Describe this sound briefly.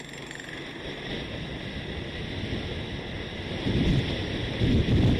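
Wind buffeting the microphone of an action camera riding on a moving vehicle at road speed, a low rumble that surges in gusts. Under it, a steady high whine.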